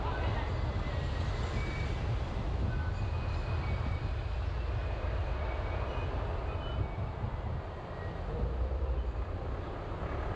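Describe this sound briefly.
A car driving slowly through town traffic: a steady low rumble of road and wind noise.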